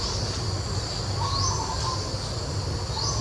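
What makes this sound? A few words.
insects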